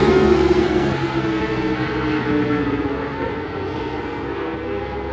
British Superbikes ... 600 FP 2 ... one point stereo mic to minidisk ...